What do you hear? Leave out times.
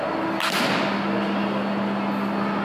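A softball bat swung at a ball off a batting tee.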